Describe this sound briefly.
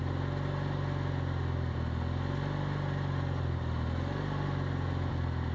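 Garden tractor's small gasoline engine running steadily at a constant speed. It drives the tractor at a slow creep through its hydrostatic transmission.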